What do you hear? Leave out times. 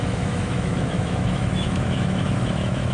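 Steady din of idling motorcycle and scooter engines with road traffic, a continuous low engine hum that holds level throughout.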